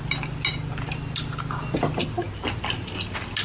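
Scattered small clicks and ticks of eating snow crab: the meat being picked from the shell by fingers and chewed, about a dozen soft irregular ticks.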